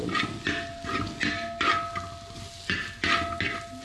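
A flat metal spatula scrapes and knocks against a large aluminium pot, stirring vegetables and masala as they fry in ghee, with a light sizzle underneath. The strokes come irregularly, about two or three a second.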